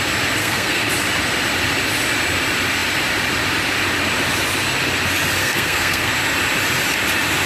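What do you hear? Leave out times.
Steady factory-floor machinery noise: an even, unchanging roar with a faint high whine running through it and a few faint clicks.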